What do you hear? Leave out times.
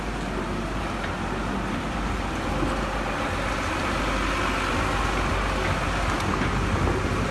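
Steady street traffic noise from motor vehicles, such as motorbikes.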